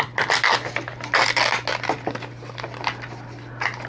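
Small printed plastic wrapper being torn open and crinkled by hand to free a miniature collectible, in a few short tearing rustles with light clicks of plastic.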